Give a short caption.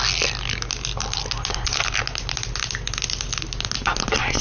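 Fingernails tapping and scratching on a small makeup item held right up to an ASMR microphone.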